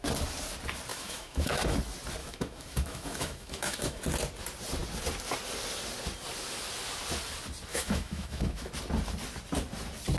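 Cardboard boxes scraping, rustling and knocking together as a tall inner box is pulled up out of a shipping box, with sharp bumps about one and a half seconds in and again near the end.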